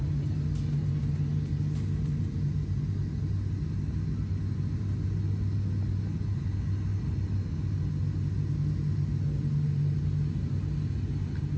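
Turboprop airliner's engines and propellers droning steadily inside the cabin on final approach, a loud low hum with two steady tones over a rumble.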